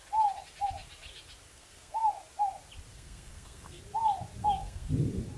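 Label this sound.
thunder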